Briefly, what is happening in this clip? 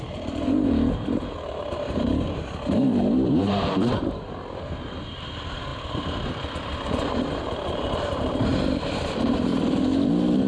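Dirt bike engine being ridden over rough terrain, revving up and falling back over and over, with occasional knocks and clatter.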